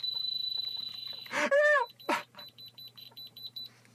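Handheld diamond tester beeping as its probe is pressed to diamond-set tooth grills. It gives one steady high beep for about a second and a half, then a rapid run of short beeps.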